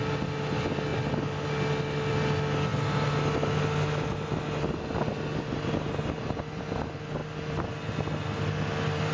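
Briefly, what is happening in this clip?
Snowmobile engine running steadily under way, with wind on the microphone.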